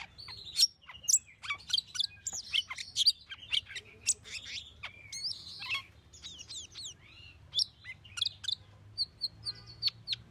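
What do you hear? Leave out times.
Asian glossy starling singing.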